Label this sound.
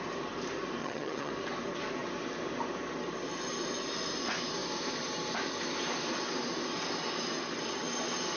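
scissors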